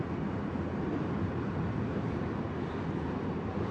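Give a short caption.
Freight train's autorack cars rolling past on the rails: a loud, steady noise of steel wheels on track.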